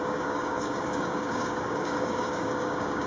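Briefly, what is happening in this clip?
A steady mechanical hum with several constant tones, like a motor or machine running without change. No thunder or other sudden sound is heard.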